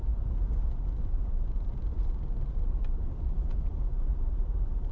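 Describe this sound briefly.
Cabin noise of a vehicle driving slowly on a dirt forest road: a steady low rumble of engine and tyres.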